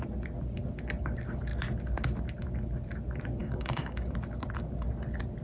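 A cat chewing and crunching a small dried sardine (niboshi): faint crisp crunches, with a few sharper ones about two seconds and four seconds in.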